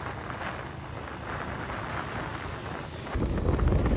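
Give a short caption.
Wind buffeting the microphone of a camera on a moving motorcycle, with the vehicle's running noise underneath.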